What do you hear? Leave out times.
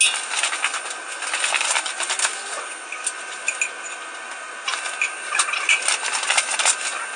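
Small clicks, taps and scrapes of hand work with copper refrigeration pipe and fittings on a steel unit frame.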